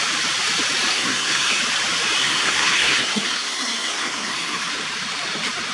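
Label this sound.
ambience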